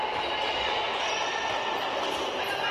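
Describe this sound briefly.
Live basketball game sounds in a large sports hall: a basketball bouncing on the court amid players' and spectators' voices, echoing in the hall.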